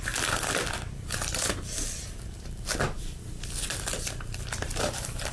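Plastic trading-card binder sleeves crinkling and rustling as the pages are handled and turned, with a few sharp clicks and taps, the clearest about two and a half seconds in.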